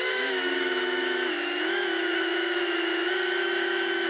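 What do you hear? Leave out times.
Brushless motors and ducted propellers of a BetaFPV Beta85X FPV whoop in flight, heard through its onboard HD camera: a steady whine whose pitch rises and dips with throttle changes.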